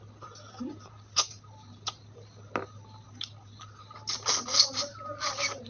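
Close-miked eating by hand: a man chewing meat and rice with sharp lip clicks and wet mouth smacks, a few isolated clicks at first and a louder run of smacking past the midpoint.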